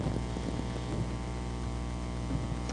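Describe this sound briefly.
Steady electrical mains hum from the sound system, with a few faint knocks and rustles as a headset microphone is handled and fitted.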